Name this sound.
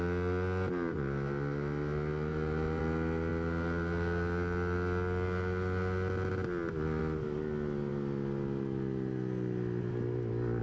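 motorcycle exhaust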